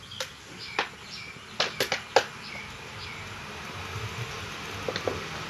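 A clear plastic bottle handled and knocked against the ground: a handful of sharp clicks and knocks clustered around one and a half seconds in, the loudest about halfway through. Faint short high chirps sound in the background.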